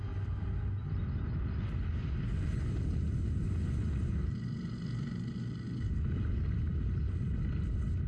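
Loud, deep, continuous rumble of a dramatised earthquake, the ground shaking under the mountain, swelling slightly about two-thirds of the way through.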